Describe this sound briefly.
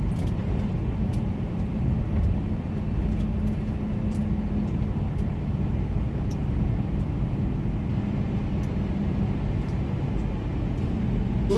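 Semi truck's diesel engine running steadily, with road noise, heard from inside the cab.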